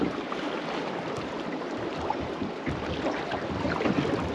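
Wind and small waves lapping around a small drifting fishing boat: a steady sea-and-wind noise with a few faint ticks.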